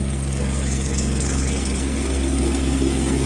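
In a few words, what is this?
tractor engine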